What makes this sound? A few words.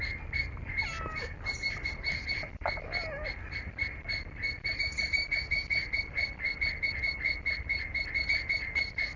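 animal call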